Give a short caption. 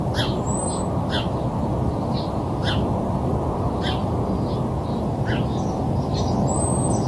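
Wild birds chirping and calling: many short chirps throughout.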